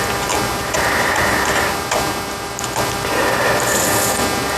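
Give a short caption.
Scattered clicks, taps and short scrapes of small screws and tools being handled on a workbench, over a steady electrical hum.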